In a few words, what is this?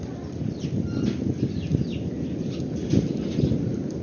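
wind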